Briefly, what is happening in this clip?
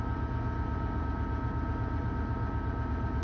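Class 66 diesel-electric freight locomotive heard from inside the cab while running: the steady drone of its two-stroke V12 diesel engine with a steady whine on top.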